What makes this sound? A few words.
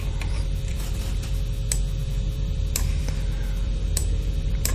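computer mouse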